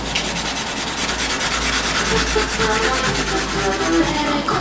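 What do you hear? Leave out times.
Colored pencil shading on paper: rapid back-and-forth scratching strokes as the pencil lead rubs across the sheet.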